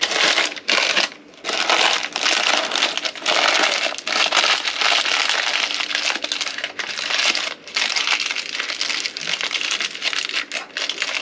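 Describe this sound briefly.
Parchment paper crinkling as hands fold and press it around a soft round cheese, with several short pauses between handlings.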